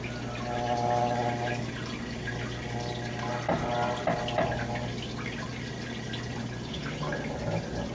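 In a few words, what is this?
handling clicks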